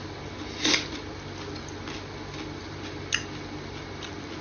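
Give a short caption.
Someone eating with their hands: chewing, with small scattered clicks and taps from fingers and dishes.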